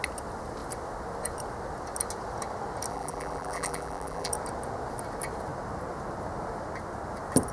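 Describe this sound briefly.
Light metallic clicks and ticks of small parts and hand tools being handled while a small plug is fitted into a small block Chevy engine block.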